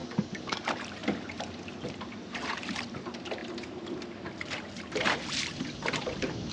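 Scattered knocks and clicks of handling on a small fishing boat, over a faint steady hum and light wind on the microphone, with a short cluster of louder clicks about five seconds in.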